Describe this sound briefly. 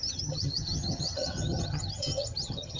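Bells on browsing camels clinking now and then.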